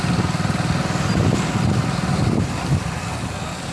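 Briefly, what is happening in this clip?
Engine of a moving vehicle running steadily while riding along a street, with wind buffeting the microphone in irregular gusts.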